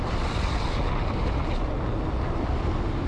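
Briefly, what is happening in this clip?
Steady wind rush on the microphone of a moving mountain bike, mixed with the rolling noise of Schwalbe Ice Spiker Pro studded tyres on packed snow.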